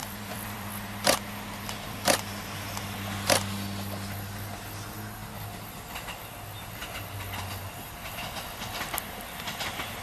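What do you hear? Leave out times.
A Tadami Line KiHa diesel railcar approaching across the fields.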